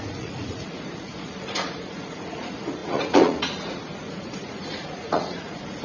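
Metal cookware clattering on a gas stove: a ladle knocking against a steel soup pot and a pan being handled and scraped over it. About six sharp clanks at uneven intervals, the loudest near the middle.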